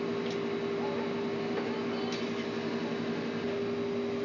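Steady electric hum of a running refrigeration condensing unit, holding two constant tones, with a few faint clicks as the copper tube and tube bender are handled.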